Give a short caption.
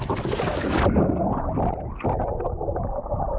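Water splashing with many sharp knocks and bumps against an inflatable kayak and its gear.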